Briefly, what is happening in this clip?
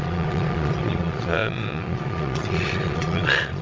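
Airliner cabin noise: a steady low rumble with a constant hum of several tones from the aircraft's engines and air system, with faint passenger voices now and then.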